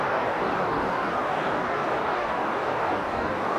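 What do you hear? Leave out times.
Steady wind of a snowstorm, an even hiss with no gusts.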